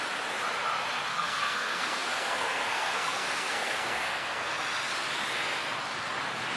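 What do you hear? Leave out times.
CAF Urbos 3 electric tram running on its rails past close by: continuous rolling and rushing noise.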